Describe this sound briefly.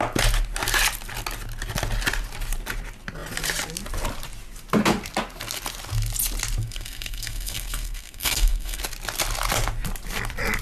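Packaging of a 2021-22 Upper Deck SP Game Used hockey card box being torn open and crinkled by hand.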